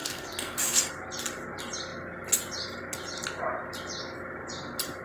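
Close-up eating sounds: irregular wet smacks and clicks of chewing air-fried shrimp, with the shells crackling as they are peeled.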